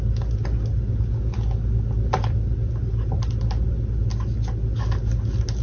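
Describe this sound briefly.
Scattered small clicks and taps of hands handling and fitting small parts into a radio-control model plane's fuselage, over a steady low hum.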